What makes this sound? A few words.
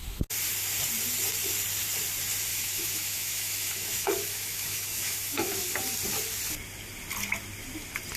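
frying pan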